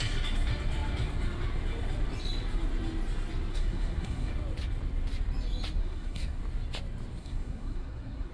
Jianguo Rd., 台中市, Taiwan - Walking on the road
Walking on the streets, Traffic Sound
Taichung City, Taiwan